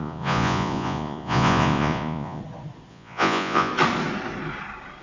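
A run of loud, sudden clattering bangs, about four in four seconds, each dying away within a second, the last two as sharp knocks close together. After that comes a faint steady hum.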